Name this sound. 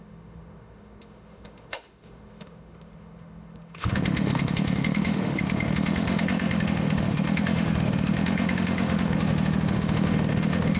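chainsaw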